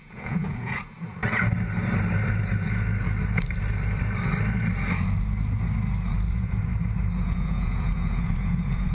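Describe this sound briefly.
A few knocks and clatters.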